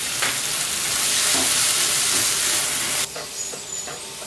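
Onions, capsicum and chicken pieces sizzling in a hot nonstick frying pan with a strong hiss that drops sharply about three seconds in. After that a wooden spatula scrapes and knocks in the pan as the stuffing is stirred.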